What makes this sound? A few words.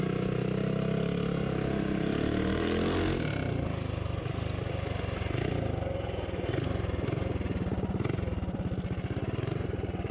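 mini bike engine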